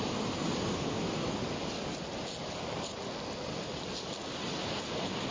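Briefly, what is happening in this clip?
Sea surf breaking on a beach.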